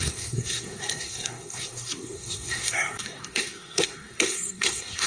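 Four sharp chopping blows of a large knife into a singed goat's head, about half a second apart, in the second half. Before them come quieter scraping and rustling sounds.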